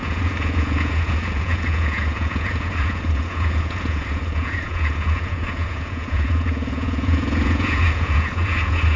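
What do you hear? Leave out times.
Motorcycle running along a gravel road, heard from a camera mounted on the bike, with a steady low rumble.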